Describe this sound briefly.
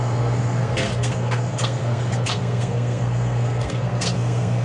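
Metal spatulas chopping and scraping on a rolled-ice-cream freezing plate.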